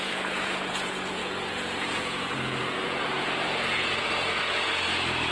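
A motor engine humming at a steady pitch, gradually getting louder, with a light rustle of leaves and undergrowth brushed by someone moving through the plants.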